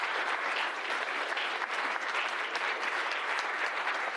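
Audience applauding: many hands clapping in a dense, steady patter that starts suddenly.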